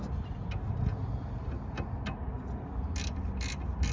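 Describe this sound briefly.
Metal spanners clicking against the rear brake caliper's brake pipe union as the fitting is held and loosened.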